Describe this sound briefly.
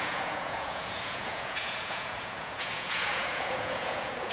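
Ice hockey play: skate blades scraping and carving the ice, with several sharp clacks of sticks hitting the puck and the ice.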